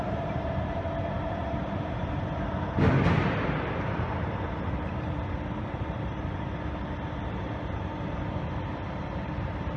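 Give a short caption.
Weiler Commodor lathe running with a steady machine hum and several steady tones.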